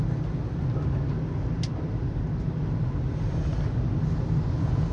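Steady low rumble of a vehicle being driven: engine and road noise, unbroken and even in level.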